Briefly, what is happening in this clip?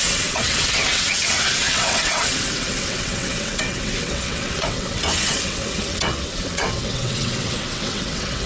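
Filet mignon steaks sizzling in hot oil in a cast-iron skillet, turned to sear all sides.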